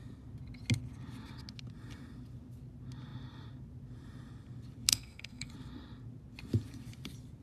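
Small clicks and taps of a die-cast toy car being handled and turned in the fingers, a few sharp clicks standing out, the loudest about four and a half seconds in.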